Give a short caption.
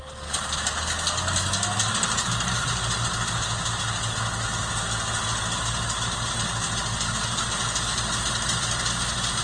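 Laverda M304 combine harvester running while cutting wheat.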